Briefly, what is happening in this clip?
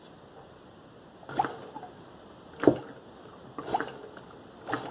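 Spark test on a scooter engine, its plug out of the head and capped, as the engine is turned over by hand.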